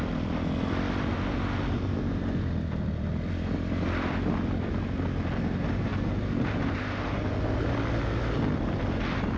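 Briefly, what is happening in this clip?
1981 Kawasaki KE175's single-cylinder two-stroke engine running steadily.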